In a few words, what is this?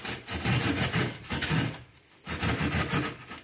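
hand saw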